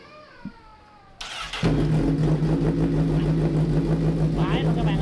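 A 2016 Honda CBR1000RR SP's inline-four engine starts up about a second in and settles into a loud, steady idle through an aftermarket SC-Project carbon slip-on exhaust.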